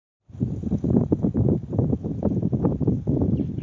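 Wind buffeting the phone's microphone: loud, irregular low rumbling gusts that start about half a second in.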